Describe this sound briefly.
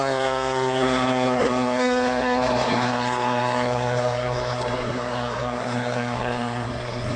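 VVRC 20cc gasoline twin-cylinder engine and propeller of a Robin Hood 80 RC model airplane in flight, running at a steady throttle.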